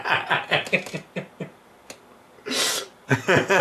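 A man laughing hard in quick bursts that fade out about one and a half seconds in, a sharp breath in, then another burst of laughter near the end.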